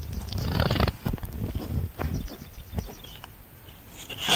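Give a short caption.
Hands kneading and scraping a crumbly rice-bran and flour bait mix on a woven plastic sack, giving irregular crunching and crinkling rustles of the plastic.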